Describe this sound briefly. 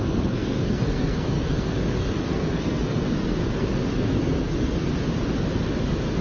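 Seti River whitewater rushing through a narrow rock gorge just below: a loud, steady rushing noise with no letup.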